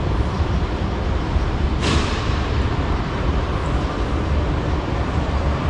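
Steady low rumble of background noise in a large aircraft hangar, with a short hiss about two seconds in.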